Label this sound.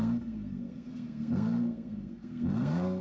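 car engine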